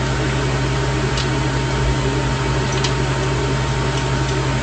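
Steady low hum and hiss of room background noise, with a few faint clicks as chair parts are handled during assembly.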